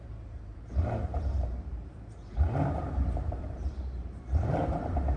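Twin-turbo 4.0 V8 of an Audi RS6 through an Akrapovic cat-back exhaust, blipped three times while stationary. Each rev rises sharply and falls back to a low idle rumble.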